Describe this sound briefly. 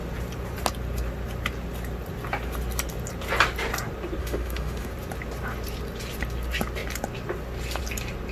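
Old greyhound eating soft food off a paper plate: irregular wet smacking and licking clicks.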